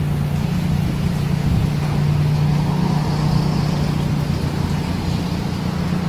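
Vehicle engine running with a low, steady hum, heard from inside the cab while the vehicle moves slowly.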